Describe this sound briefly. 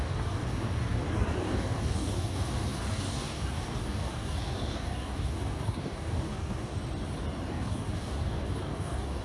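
Boeing 737 turbofan engines at takeoff power.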